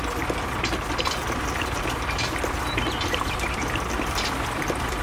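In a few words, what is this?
cow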